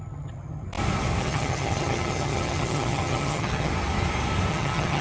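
Classic Chevy pickup's engine idling with a low rumble, then about a second in a much louder steady mechanical noise sets in and keeps on.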